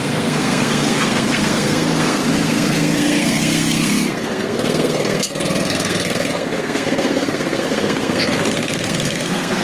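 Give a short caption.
Steady mechanical running of a melting furnace's blower and burner, a continuous drone with a low hum that shifts slightly in pitch.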